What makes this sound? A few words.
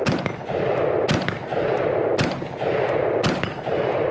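rifle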